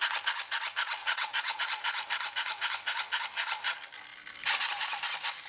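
Hand-crank LED flashlight being wound: its crank turns the gear train and small dynamo with a rapid, even whirring rattle, charging it and lighting the LED. The cranking eases off briefly about three and a half seconds in, then picks up again.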